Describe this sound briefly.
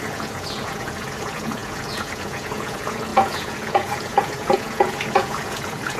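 Prawn curry gravy simmering and sizzling in a pan, with a steady bubbling hiss.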